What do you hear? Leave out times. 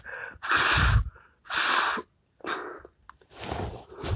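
Breathing close to the microphone.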